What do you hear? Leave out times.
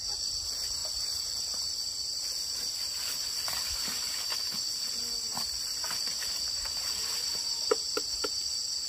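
Insect chorus: a steady, unbroken high-pitched trill that holds at an even level.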